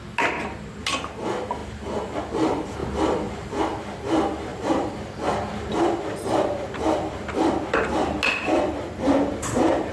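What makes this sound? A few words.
wooden knocks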